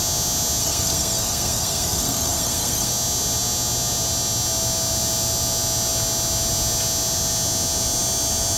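Steady electrical hum from a high-voltage outdoor light, unchanging throughout, with a high buzzing edge above it.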